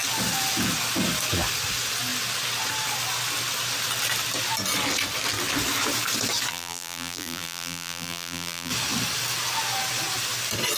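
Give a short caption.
Boiled crabs being stirred with a long-handled spoon in a large aluminium pan, the shells clattering and scraping against the pan in three bouts of rapid clicks. A steady cooking hiss runs underneath.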